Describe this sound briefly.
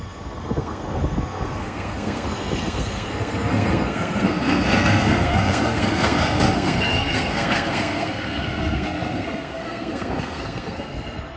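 NJ Transit River Line light rail train, a Stadler GTW diesel railcar, pulling away and rolling past.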